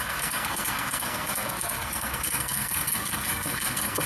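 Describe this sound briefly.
Miniature live-steam Hornsby chain-track crawler running as it drives along: a fast, even clatter from its engine and tracks, with a few sharper clicks.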